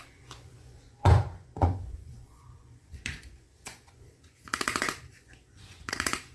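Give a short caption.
Hard plastic toy parts being handled.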